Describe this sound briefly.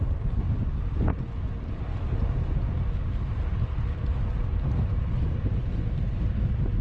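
Wind buffeting the microphone of a camera on a moving bicycle, a steady heavy rumble.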